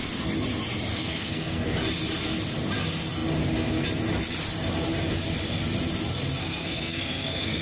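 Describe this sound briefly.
Loaded freight train's flatcars and container wagons rolling past on a curve, steel wheels squealing in shifting high-pitched whines over a steady rumble and clatter of wheels on rail.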